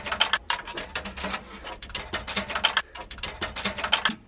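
Coins being dropped one after another into a payphone's coin slot: a quick, uneven run of clicks lasting nearly five seconds.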